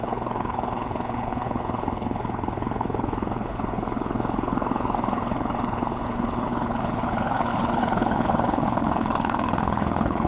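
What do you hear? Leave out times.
Air ambulance helicopter approaching to land, its rotor and turbine sound growing steadily louder as it descends toward the listener.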